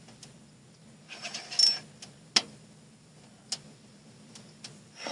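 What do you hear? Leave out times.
Ice-fishing rod and reel handled while jigging the line: scattered sharp clicks and ticks.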